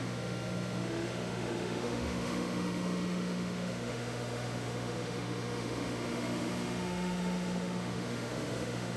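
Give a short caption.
Sewing machine running while stitching the edge of a quilted fabric pot holder: a steady motor hum, with a few short, louder stretches of stitching.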